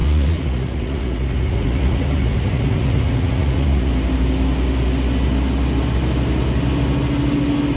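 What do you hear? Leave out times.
Inside a Scania N310UA articulated bus under way: the diesel engine and drivetrain running.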